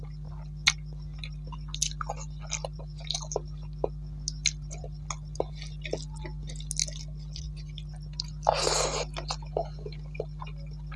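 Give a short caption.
Close-miked chewing and wet mouth sounds of a person eating rice and vegetables by hand, a scatter of short smacks and clicks.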